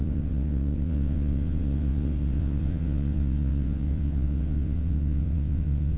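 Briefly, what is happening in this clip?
A 1994 Mazda RX-7's twin-rotor 13B-REW rotary engine cold-starting.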